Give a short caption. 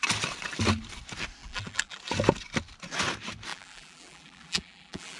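Split kindling sticks and dry leaves being handled in a stone fire ring: a run of sharp wooden knocks and crinkling rustles.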